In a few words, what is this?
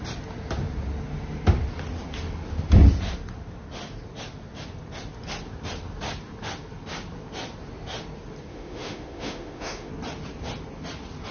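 spray bottle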